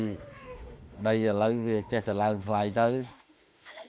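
Speech only: a man talking, cut off abruptly about three seconds in, after which only faint quiet background sound remains.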